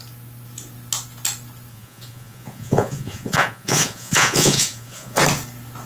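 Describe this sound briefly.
Scattered small clicks and taps of a precision screwdriver and metal parts as screws are worked out of a laptop motherboard's heatsink and fan.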